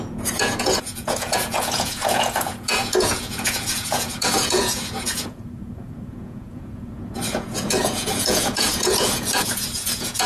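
Wire whisk stirring sauce in a stainless steel pot, with quick metallic clicks and scrapes of the wires against the pot, as cornstarch thickens the sauce on its way back to a boil. A loud clink comes right at the start, and the whisking stops for about two seconds midway before it resumes.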